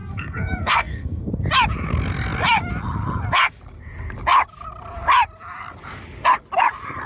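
Boston terrier barking in short, sharp barks, about one a second, each dropping in pitch, with a low rumble underneath for the first half.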